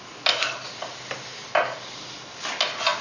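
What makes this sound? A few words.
channel knife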